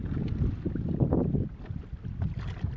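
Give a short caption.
Wind buffeting the microphone in uneven gusts over choppy open water, with waves washing past a small boat or kayak.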